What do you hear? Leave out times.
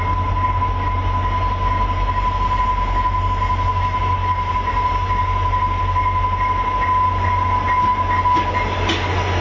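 VIA Rail F40PH-2 diesel locomotives bringing a passenger train in to a station stop.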